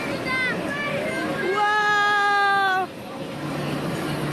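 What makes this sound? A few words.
voice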